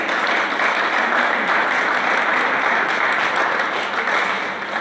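Audience applauding, a dense steady clapping that tapers off near the end.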